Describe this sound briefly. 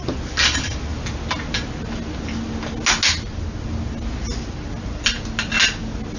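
Irregular sharp clicks and clatter of small hard objects being handled, a few dozen scattered at uneven intervals, some much louder than the rest.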